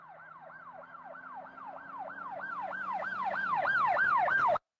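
Emergency vehicle siren in a fast yelp, about three wails a second, growing steadily louder, then cutting off abruptly just before the end.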